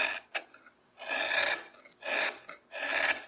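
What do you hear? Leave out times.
Hand carving gouge cutting the walnut seat stroke by stroke, each cut a short scraping rasp through the wood that lifts a curled shaving.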